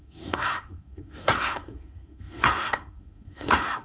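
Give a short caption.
Kitchen knife chopping banana and apple on a plastic cutting board.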